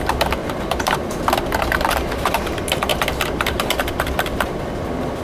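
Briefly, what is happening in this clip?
Typing on a computer keyboard.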